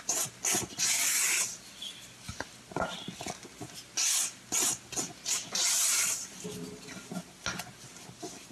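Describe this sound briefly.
A spatula stirring and scraping thick, sticky dough around a stainless steel mixing bowl, in irregular scraping strokes with a few sharp knocks against the bowl.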